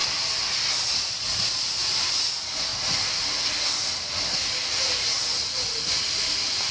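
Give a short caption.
1500 W laser cutting machine cutting 1 mm stainless steel sheet: a steady, unbroken hiss of the gas jet from the cutting head.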